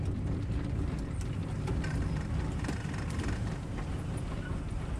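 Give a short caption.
Steady low rumble of a small aluminium boat's outboard motor running as the boat moves along slowly.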